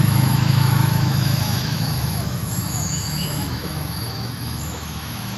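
Insects, crickets or similar, chirping in a steady, high-pitched pulsing rhythm over a low rumble that fades away toward the end.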